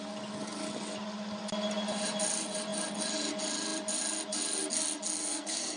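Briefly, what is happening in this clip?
A Burt wood lathe's motor runs with a steady hum while a hand-held turning chisel cuts into a spinning laminated scrap-wood vase blank, making a continuous rough scraping. A few times the cutting noise briefly thins as the tool eases off.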